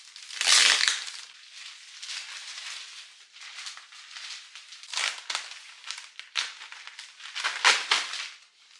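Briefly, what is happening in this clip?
Clear plastic wrapping on a new upholstered headboard being cut and pulled off, crinkling and rustling in several loud bursts with quieter rustling between.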